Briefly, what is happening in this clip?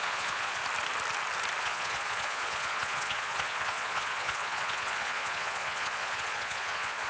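Audience applauding.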